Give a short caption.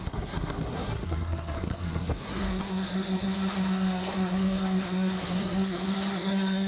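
Quadcopter drone's electric motors and propellers giving a steady high buzzing hum, heard on the drone's own microphone.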